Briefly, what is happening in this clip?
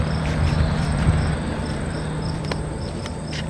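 Summer insects in woods.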